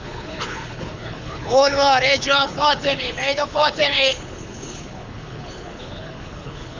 Tehran Province, Tehran, District, N Kargar, No., Iran - Taxi drivers asking for passengers